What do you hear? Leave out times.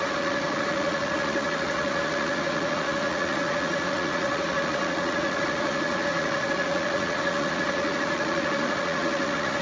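Bullard vertical turret lathe running with its 76-inch table spinning under power: a steady mechanical hum with a whine held at two pitches.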